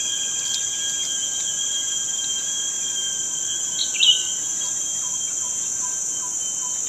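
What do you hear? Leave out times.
Insects droning steadily, a continuous high whine.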